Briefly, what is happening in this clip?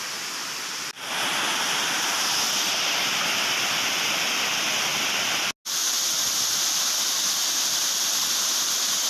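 Rain-swollen waterfalls pouring down rock cliffs: a loud, steady rush of falling water.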